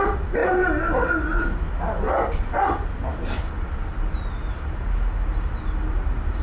Binckhorst, Laak, The Netherlands - tractor and dogs 2
tractor (pneumatic pump) and dogs, walkie talkie and more. Recorded with binaural DPA mics and Edirol R-44
Binckhorstlaan, Laak, The Netherlands